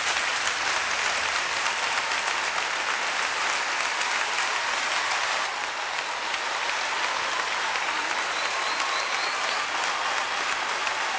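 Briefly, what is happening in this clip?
Large audience giving a standing ovation.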